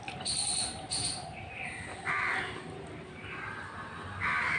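A crow cawing twice, harsh calls about two seconds apart, after two short high chirps near the start.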